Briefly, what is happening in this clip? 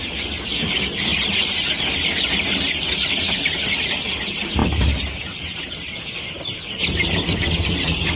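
Chickens in a coop give a few scattered calls over a quiet steady background.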